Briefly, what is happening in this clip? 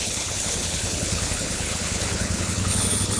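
A motor vehicle's engine running steadily with a low hum as it drives through floodwater, over a steady wash of water noise.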